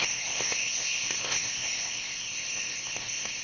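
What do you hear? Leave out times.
Steady, high insect chorus of forest crickets or cicadas.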